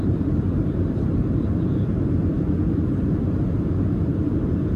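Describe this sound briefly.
Steady, loud cabin rumble of a Boeing 737-700 in flight on approach: its CFM56-7B turbofans and the airflow over the fuselage, heard from a window seat inside the cabin.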